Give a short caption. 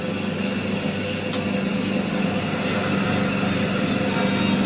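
Electric motor of a ceiling-fan coil winding machine running with a steady hum.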